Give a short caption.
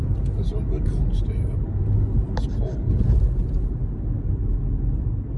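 Steady road rumble and tyre noise inside a moving car's cabin, with faint, indistinct talking at times.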